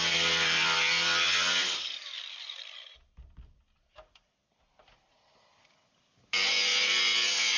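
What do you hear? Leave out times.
Angle grinder with a cut-off wheel cutting through the corrugated steel wall of a shipping container.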